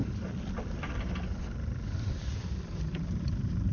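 Wind rumbling on the microphone, with a few light knocks in the first second and a half as a fish and gear are handled in a plastic kayak.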